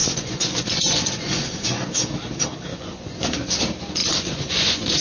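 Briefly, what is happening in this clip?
A dog sniffing and shifting on carpet.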